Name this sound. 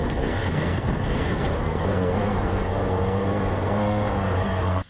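dirt bike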